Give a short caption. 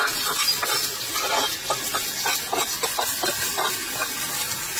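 A spatula stirring and scraping a pan of chili paste and spices frying in oil, with a steady sizzle.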